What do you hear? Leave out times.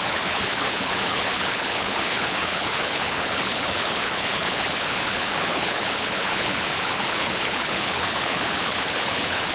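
Small waterfall cascading over boulders into a rocky stream pool, a steady rushing of water.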